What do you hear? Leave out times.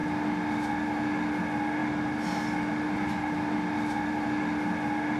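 Electric dough-kneading machine running steadily with a constant motor hum as its hook works a stiff dough in a steel bowl.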